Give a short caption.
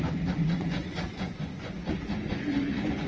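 Steam locomotive working hard as it approaches and passes.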